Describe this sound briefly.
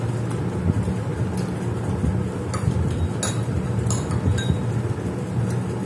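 Fingers picking at food on glass dinner plates while eating by hand, making scattered light, sharp clinks of skin, rings and food on glass, over a steady low background hum.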